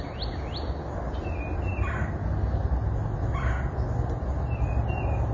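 Birds calling: a quick run of short rising chirps at the start, then two longer falling calls about two and nearly three and a half seconds in, over a low steady hum.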